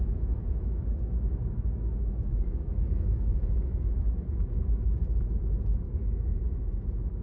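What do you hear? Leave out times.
Car driving on wet pavement, heard from inside the cabin: a steady low rumble of tyre and engine noise.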